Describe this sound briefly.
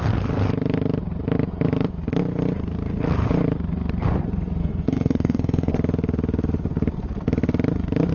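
Dirt bike engine running under way, its pitch holding fairly steady with small rises and dips as the throttle is worked. Frequent knocks and clatter come from the bike riding over rough ground.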